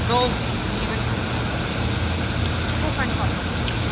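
Steady low mechanical drone, with faint distant voices.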